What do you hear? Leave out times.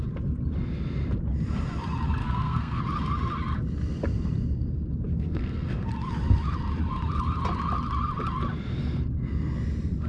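Spinning reel being cranked in spurts while bringing in a hooked flounder.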